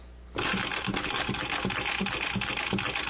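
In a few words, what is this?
sewing machine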